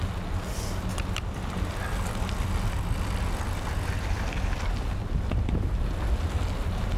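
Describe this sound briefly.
Wind rushing over the microphone of a camera on a moving bicycle, a steady low rumble from the ride through city streets.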